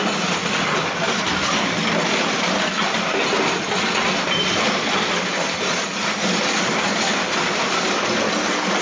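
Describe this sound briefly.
Live harsh noise performance: a loud, unbroken wall of distorted noise full of crackle and metallic clatter, as metal objects are struck and scraped.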